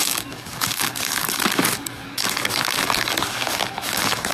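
Crinkling of a metallised plastic plantain-chip bag being handled, in crackly bursts with two short pauses.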